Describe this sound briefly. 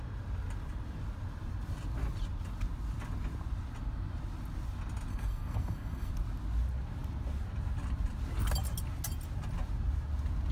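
Jeep crawling over a rough, rocky dirt trail, heard from inside the cab: a steady low rumble of engine and tyres.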